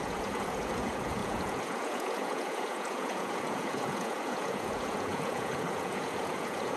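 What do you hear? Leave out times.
Mountain river water flowing with a steady rush.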